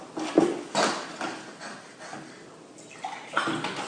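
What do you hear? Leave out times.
Irregular sharp breaths, gasps and drinking noises of someone whose mouth is burning from a very hot chilli, with a glass handled and set down on the table.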